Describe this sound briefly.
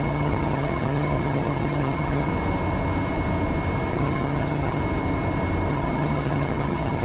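Steady cockpit noise of an airliner on approach: an even rush of airflow and engine rumble, with a thin, steady high whine running through it.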